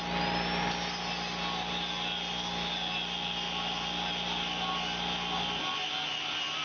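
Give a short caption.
Handheld power tool running under load against metal, a steady noisy grind with a high whine that wavers and slides in pitch, changing abruptly several times.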